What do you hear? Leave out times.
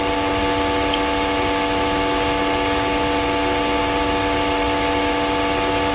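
Steady electrical hum made of several fixed tones over a faint hiss.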